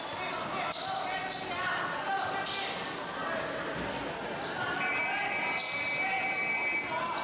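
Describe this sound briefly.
Sounds of a basketball game in a large gym: the ball bouncing on the court, brief shoe squeaks, and players and spectators calling out, all echoing in the hall.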